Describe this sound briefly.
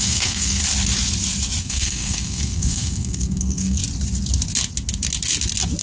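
Chinese celery stalks being cut with a knife and leafy bunches pulled from a planter.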